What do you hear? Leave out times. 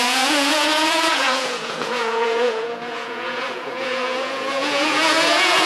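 An open-cockpit sports prototype race car's engine revving hard, its pitch climbing and dropping several times as the driver accelerates, shifts and brakes through the slalom turns and cone chicanes.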